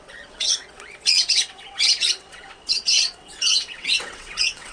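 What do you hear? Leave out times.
A flock of caged lovebirds chattering: rapid, shrill, high-pitched chirps and squawks, with a few short pauses.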